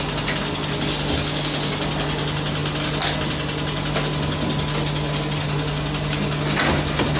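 Chocolate enrobing machine running with a steady low hum, with a few sharp knocks as metal trays of bonbons are handled, the clearest about halfway and near the end.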